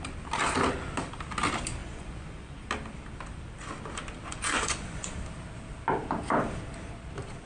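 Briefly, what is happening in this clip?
Scissors cutting through a stiff clear plastic blister package, with the plastic snapping and crackling as it is handled: a string of separate clicks and crinkles.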